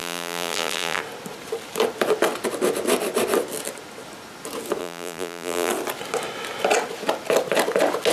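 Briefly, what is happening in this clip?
A wooden tongue depressor scraping and smearing contact cement over a rubber boot sole, with the rubbing and handling of the boot in gloved hands.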